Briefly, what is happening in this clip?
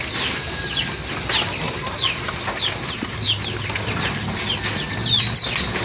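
Farmyard birds.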